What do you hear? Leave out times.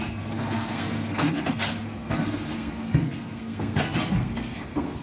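TPM10000G concrete block machine running through its production cycle, with clanks and knocks of moving pallets and parts.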